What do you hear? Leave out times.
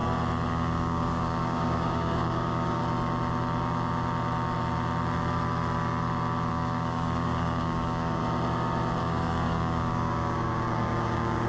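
Tandem paramotor trike's engine and propeller running at steady throttle in flight, a loud, even engine note that holds the same pitch throughout.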